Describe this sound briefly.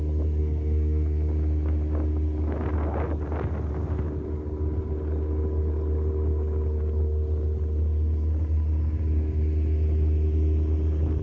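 Outboard motor of a small open boat running steadily under way.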